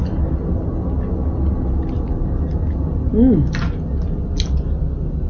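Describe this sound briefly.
Close-up chewing and mouth sounds of people eating boiled crab and lobster, with scattered small clicks and cracks of shell being pulled apart, over a steady low hum.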